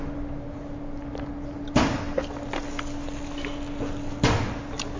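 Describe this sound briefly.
Close-miked sips of sikhye through a plastic straw.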